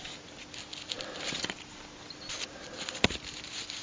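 Small metal and plastic parts of a distributor vacuum advance unit handled on a workbench: light scattered clicks and rustling, with one sharp click about three seconds in.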